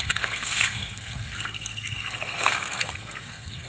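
Shallow muddy water sloshing and splashing in irregular small bursts as hands gather a push net's mesh through it.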